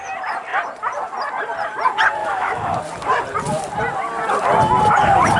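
A pack of boar-hunting dogs yelping and baying, many short calls overlapping, growing louder over the last few seconds.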